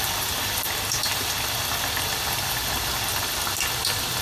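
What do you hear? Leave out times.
Chakli deep-frying in hot oil in a metal kadhai: a steady soft sizzle with a few scattered sharp crackles.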